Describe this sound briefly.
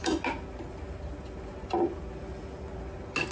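Screwdriver backing screws out of a small plywood box: irregular light clicks and ticks of the tip in the screw heads.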